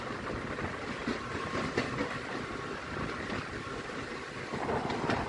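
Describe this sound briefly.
Express passenger train running along the track, heard from an open coach window.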